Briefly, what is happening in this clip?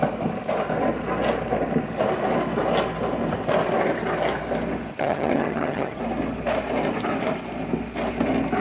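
HAVA R01 compact countertop dishwasher running a wash cycle: a steady motor hum under water spraying and splashing against the dishes and door.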